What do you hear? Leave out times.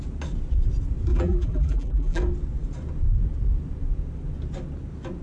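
Hands working a rubber headlight trim ring into place around a Jeep TJ headlight.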